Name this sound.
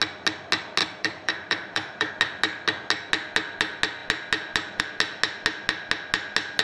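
ratchet wrench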